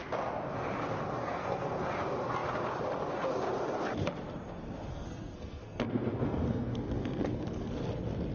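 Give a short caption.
Skateboard wheels rolling on rough concrete.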